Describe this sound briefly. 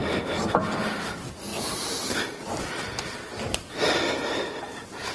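A cap-head screw being turned by hand with a T-handle hex wrench through a lathe saddle into the apron, its thread just starting to catch: continuous rubbing and scraping with a few sharp clicks.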